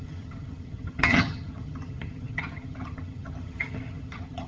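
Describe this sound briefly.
Metal clinks, scrapes and knocks as an alloy wheel is seated onto a hub spacer and new lug nuts are threaded onto it by hand, with a few louder knocks among the lighter clicks. A steady low hum runs underneath.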